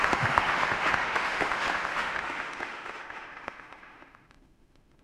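Audience applause from a live poetry reading, played from a worn vinyl record, fading out about two and a half to three and a half seconds in. It leaves only faint surface crackle and a low hum.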